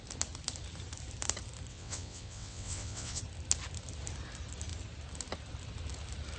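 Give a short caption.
Small wood campfire crackling faintly with scattered sharp pops, while sticks are shifted on it by hand.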